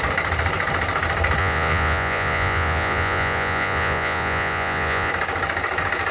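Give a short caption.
Heavy diesel engine idling steadily, a low even rumble with no revving.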